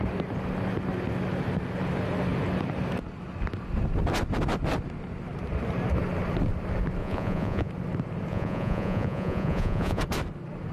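A steady low motor hum with wind noise on the microphone, broken by two short runs of sharp clicks, about four and ten seconds in.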